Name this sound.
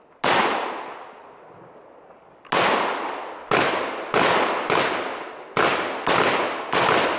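gunshot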